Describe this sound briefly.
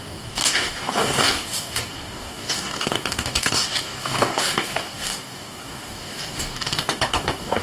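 Old magazine pages of aged newsprint being handled and turned, paper rustling and crackling in short bursts.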